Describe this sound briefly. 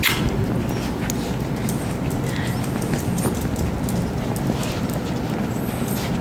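Small dogs' claws clicking and pattering on a tile floor as they scamper about.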